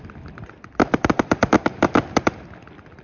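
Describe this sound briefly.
Aerial fireworks going off in rapid volleys of sharp bangs and crackles.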